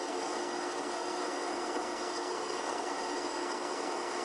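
High-speed countertop blender running steadily at full speed, a steady motor whine over churning liquid, as it blends a warm lobster butter sauce to re-emulsify it.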